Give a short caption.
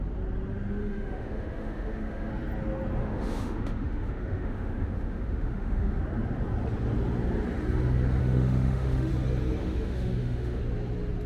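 Urban street ambience.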